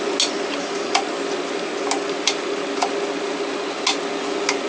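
Light, irregular clicks, about seven in five seconds, of a steel screwdriver blade working a small screw into the Crosman 2240's grip frame and tube. The screw is finicky and not yet threading straight. A steady faint hum runs underneath.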